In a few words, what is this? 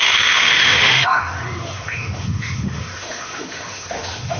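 bell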